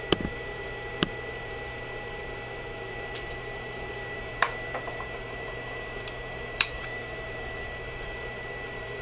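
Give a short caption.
Steady hum with a thin high whine from a homemade Meyer 8XA pulse circuit and its small cooling fan, running while pulsing an HHO water fuel cell.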